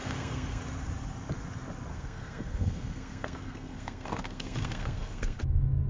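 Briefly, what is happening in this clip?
A vehicle's engine running, with tyre and road noise and a steady hum.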